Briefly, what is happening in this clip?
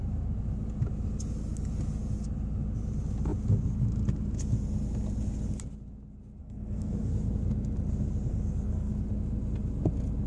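Car engine running steadily, heard from down in the cabin footwell, a continuous low hum.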